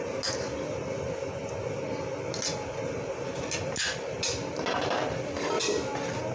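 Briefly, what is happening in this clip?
Kitchenware clinking: a spoon and dishes knocking against a bowl and being set down, about a dozen sharp clinks spread unevenly, some in quick runs, over a faint steady hum.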